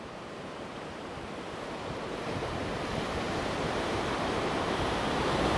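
Ocean surf below a cliff, an even rushing that swells steadily louder, with some wind mixed in.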